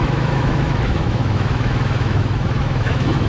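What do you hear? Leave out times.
Motorcycle engine running steadily, heard from its attached sidecar while riding along a street.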